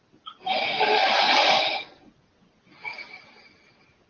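A person breathing out hard in one long exhale of about a second, then a shorter, fainter breath about three seconds in, with the effort of shaking the raised arms and legs.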